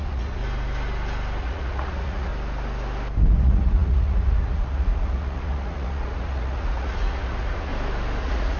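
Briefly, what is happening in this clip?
Pickup truck engine idling with a steady low hum.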